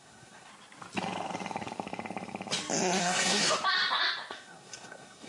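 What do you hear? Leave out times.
Dog growling over a chew bone it is guarding from another dog.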